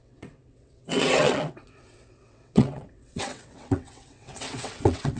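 Products and packaging being handled on a tabletop: a short hissing rustle about a second in, a sharp knock about two and a half seconds in, then scattered clicks and rustling.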